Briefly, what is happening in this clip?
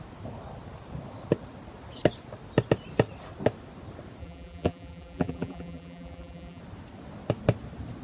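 A plastic stylus tip, such as an Apple Pencil's, tapping and clicking on a tablet's glass screen during handwriting. The clicks are light and irregular, some single and some in quick runs, over a faint low hum.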